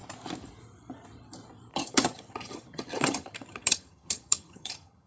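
Several sharp, irregular plastic clicks from a clamp multimeter's rotary selector dial being turned to the capacitance setting, mixed with handling taps of the meter and its test probes.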